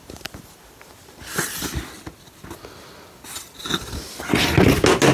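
A cardboard shipping box being handled while someone picks at its packing tape: a few faint scrapes and rustles, then a cluster of louder knocks and rustling near the end.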